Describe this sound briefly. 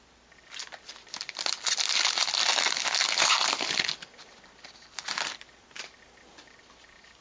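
Trading card pack wrapper crinkling and tearing as it is opened.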